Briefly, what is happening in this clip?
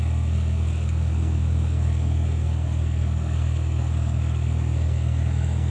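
Passenger boat's engine running steadily at cruising speed, a deep even drone, with the rush of the wake along the hull.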